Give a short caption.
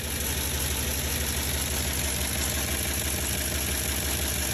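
Turbocharged LS V8 engine running steadily at idle.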